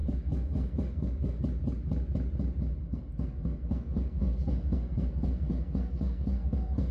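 Marching drums beating a fast, even rhythm, about four or five strokes a second, for a march past, over a low steady rumble.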